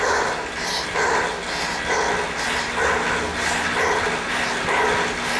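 Heavy, rhythmic breathing of a rider working hard on an indoor bike, about one breath a second, close to a headset microphone.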